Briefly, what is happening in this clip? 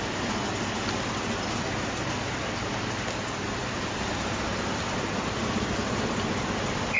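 Steady hiss of rain on a station platform over the low, steady hum of a Class 375 Electrostar electric train standing at the platform.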